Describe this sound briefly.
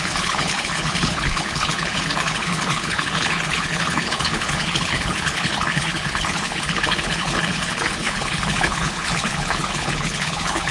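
Steady sound of running water, with a low steady hum underneath.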